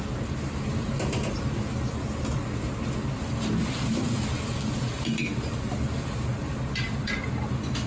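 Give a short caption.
Steady low roar of a gas wok burner under the sound of a steel ladle clinking and scraping against a wok as stock and sauce are stirred and simmered. The knocks come at scattered moments.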